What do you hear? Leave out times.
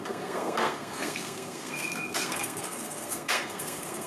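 Polystyrene takeaway chip box being handled and pressed shut on a shop counter: a few sharp knocks with light clattering between them.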